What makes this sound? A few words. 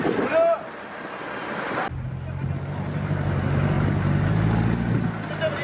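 siren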